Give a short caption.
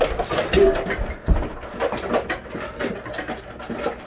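Boxer dogs eating from stainless steel bowls, the food and metal bowls clinking and rattling in a rapid, irregular clatter.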